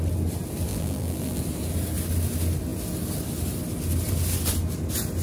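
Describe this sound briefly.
Thin plastic produce bag rustling and crinkling with a few sharper crackles as handfuls of green beans are stuffed into it, over a low steady rumble.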